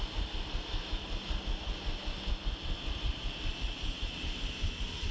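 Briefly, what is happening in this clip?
Truck running: a steady, pulsing low rumble with a constant hiss.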